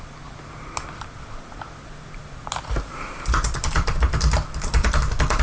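Typing on a computer keyboard: a few scattered key clicks at first, then a fast run of keystrokes through the second half.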